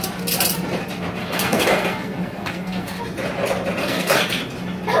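Plates and dishes clinking and clattering, in many short scattered clinks, over a steady low hum.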